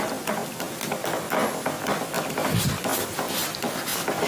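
Writing by hand: a run of quick, irregular scratchy strokes.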